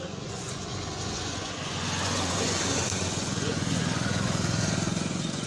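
A motor vehicle's engine passing by, its low hum growing louder to a peak about three and a half to four and a half seconds in and then fading.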